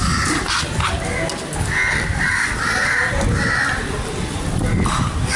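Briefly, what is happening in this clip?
Crows cawing over and over in short runs of calls, with scattered sharp knocks of a knife and cleaver striking the wooden cutting block as a large tuna is cut up.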